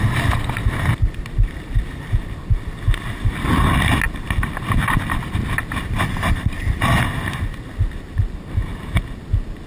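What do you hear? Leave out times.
Grass and reeds rustling and brushing against a body-worn camera as the wearer moves through them, in several bursts with quieter spells between, and a few sharp clicks of handling.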